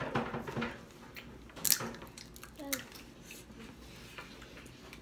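Snow crab leg being cracked and picked apart by hand, with one sharp shell crack about two seconds in, a smaller click about a second later, and light clicking and eating sounds around them.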